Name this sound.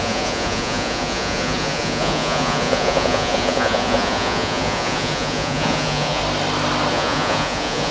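machine hum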